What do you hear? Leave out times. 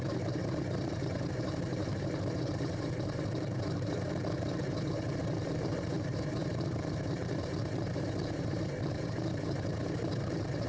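A pulling vehicle's engine, heard close by through its twin upright exhaust stacks, runs at a steady fast idle.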